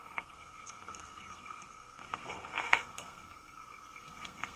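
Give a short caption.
Pastured chickens calling in a chicken tractor over a steady high background hum.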